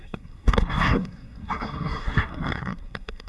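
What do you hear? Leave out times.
Polaris RZR side-by-side engine revving hard in surges as the vehicle labours up a muddy riverbank out of the water.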